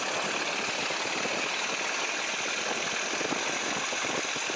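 Ford Model T Speedster's engine running steadily under way, a fast, even firing patter heard from the open car, over a steady hiss of wind and tyres on a wet road.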